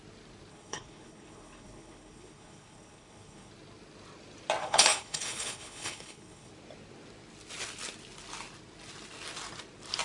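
Metal spoon clinking against glass dessert bowls: a light tap about a second in, then a louder clatter of several knocks about five seconds in, with softer handling knocks later.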